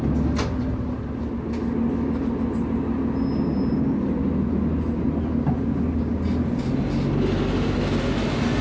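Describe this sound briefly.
City bus heard from inside the cabin while it drives: engine and drivetrain running under road noise, the pitch gliding up and down as the bus changes speed.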